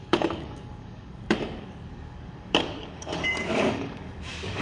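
Steel bolts and washers clinking as they are set down and sorted on a table: three sharp clinks about a second apart, then a jingling rattle of the parts being handled.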